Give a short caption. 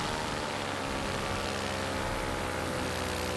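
Paramotor's Vittorazi Moster 185 single-cylinder two-stroke engine and propeller running in flight at a steady loudness.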